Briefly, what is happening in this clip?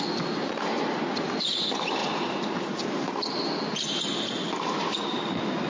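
Tennis rally on an indoor hard court: repeated sharp racket strikes and ball bounces, with short high squeaks of tennis shoes on the court.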